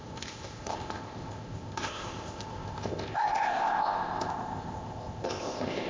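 Sharp knocks of a shuttlecock (đá cầu) being kicked back and forth and shoes striking the hall floor during a rally. About three and a half seconds in comes a sudden loud shout of voices that fades over about two seconds.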